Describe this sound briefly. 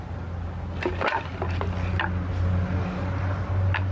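Split pieces of pear wood knocking together as they are picked from a pile and laid on a log chair frame.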